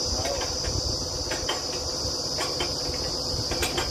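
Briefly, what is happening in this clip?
Truck-mounted borewell drilling rig running.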